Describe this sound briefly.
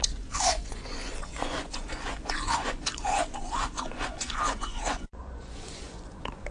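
Close-up crunching and chewing of frozen jelly, many sharp crisp bites one after another.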